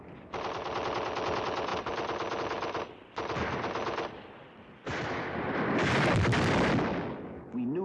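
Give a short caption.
Gunfire in a firefight. A string of loud single shots rings out, each with an echoing tail.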